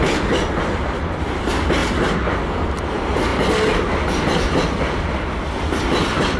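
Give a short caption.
A railway train passing close by, its wheels clicking in a steady clatter over rail joints.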